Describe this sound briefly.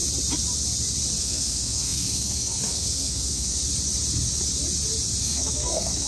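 Steady high hiss of outdoor ambience with a low rumble underneath, and a few faint scrapes and snuffles as a Newfoundland puppy digs and noses in loose sand.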